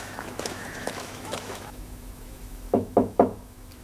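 Three knocks on a door in quick succession, about three seconds in. Before them, outdoor street sounds with scattered light steps and clicks.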